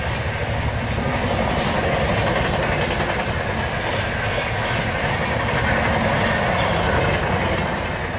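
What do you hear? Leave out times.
WDP4 diesel-electric locomotive passing close by.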